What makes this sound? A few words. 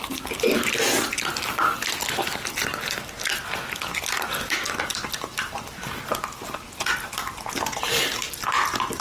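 dog chewing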